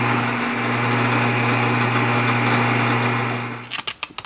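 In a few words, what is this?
drill press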